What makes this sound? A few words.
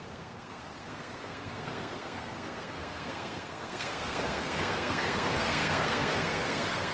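ocean waves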